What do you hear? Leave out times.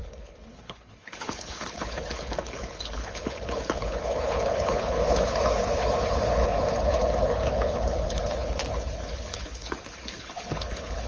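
Air blown through a fire-blowing tube onto the wood fire in a cob pizza oven: long steady rushes broken by short pauses for breath, with the burning wood crackling and popping sharply now and then.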